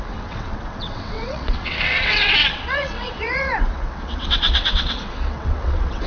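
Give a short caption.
Goats bleating several times.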